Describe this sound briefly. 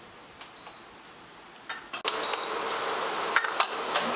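A spatula clicking and scraping against a wok of prawns in coconut milk.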